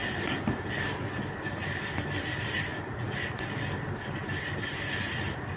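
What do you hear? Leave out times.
Hot oil faintly sizzling in a pan of freshly cooked onion pickle, a steady low hiss with a few small pops, the flame just turned off.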